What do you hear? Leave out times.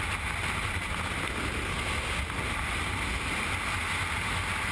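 Loud, steady wind noise buffeting a skydiver's camera microphone in freefall, with no change in level through the fall.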